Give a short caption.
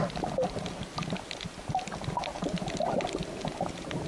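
Muffled underwater sloshing and gurgling of water against a handheld action camera held below the surface, with frequent short sharp clicks and pops scattered throughout.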